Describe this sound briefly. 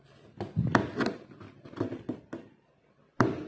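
Aari hook needle punching in and out of taut embroidery fabric, making an irregular run of short taps and thuds.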